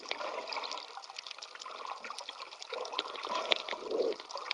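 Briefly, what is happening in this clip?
Underwater sound as picked up by a camera below the surface: water moving and gurgling around the microphone, with many scattered sharp clicks and crackles.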